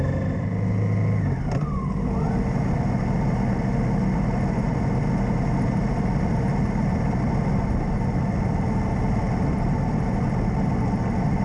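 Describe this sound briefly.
Honda Africa Twin 750's V-twin engine running under way, heard from close by on the bike, over steady wind and road noise.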